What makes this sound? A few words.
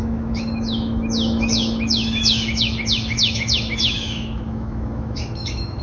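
bird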